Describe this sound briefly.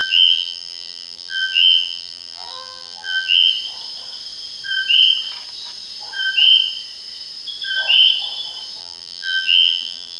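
Common coquí frogs calling their two-note "co-quí".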